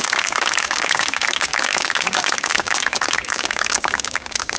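A group of people clapping their hands, a dense patter of claps that thins out and fades near the end.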